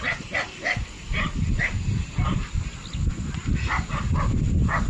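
Short animal calls repeating two or three times a second, over irregular gusts of wind rumbling on the microphone.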